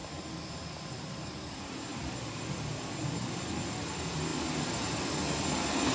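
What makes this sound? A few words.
jet engine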